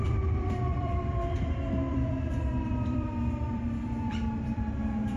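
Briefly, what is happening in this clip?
Nankai 8300 series electric train running, its traction motor whine falling steadily in pitch as the train slows, over a steady low rumble of wheels on rail.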